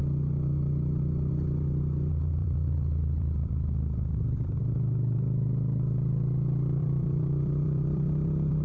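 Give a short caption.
Yamaha MT-07's 689 cc parallel-twin engine under way, its note climbing under throttle and dropping sharply at several gear changes.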